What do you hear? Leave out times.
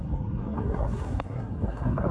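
Jeep Cherokee's engine running with a steady low rumble as it reverses slowly back down a muddy off-road slope.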